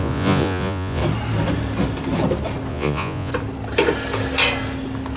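Scattered small clicks and knocks from hands and tools working in a metal breaker panel, with one sharp click near the end, over a faint steady hum.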